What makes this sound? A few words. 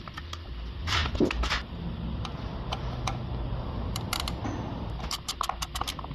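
hand tools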